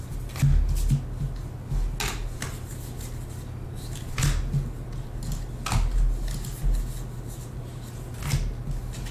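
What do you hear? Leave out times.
2020 Bowman baseball cards being handled and flipped through by hand. Irregular clicks, taps and slides of card on card and on the table, with a few sharper taps, over a steady low hum.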